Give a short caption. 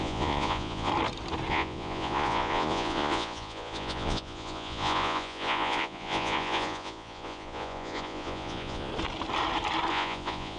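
Wind buffeting the microphone and mountain-bike tyres rolling and crunching over a rocky dirt trail on a fast descent, with frequent rattles and knocks from the bike over the bumps.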